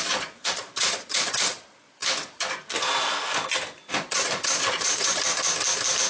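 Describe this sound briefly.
Sears Citation manual typewriter (a Smith-Corona Galaxie) being typed on at a brisk pace: a rapid, uneven run of sharp keystroke clacks as the typebars strike the platen.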